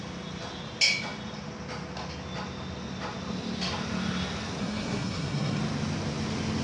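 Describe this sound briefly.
A steady low hum runs under light scraping and clicking as hands work along a steel gate frame of square tubing.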